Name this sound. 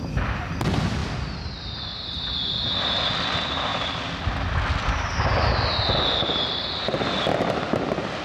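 fireworks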